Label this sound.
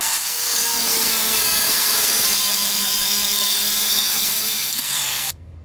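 angle grinder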